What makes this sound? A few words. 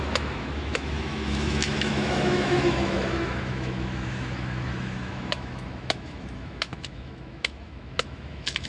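knife chopping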